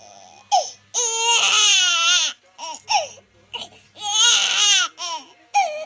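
Young baby crying in bouts: a long wailing cry about a second in, short sobbing cries and whimpers after it, then another long cry about four and a half seconds in.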